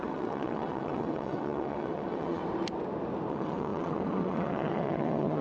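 Steady rush of street traffic and wind on the microphone of a moving e-bike. A vehicle going by makes it swell a little in the second half.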